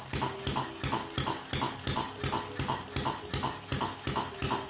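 Model hit-and-miss stationary engine running slowly, at about 200 rpm: a steady, evenly spaced sharp clicking, about three clicks a second.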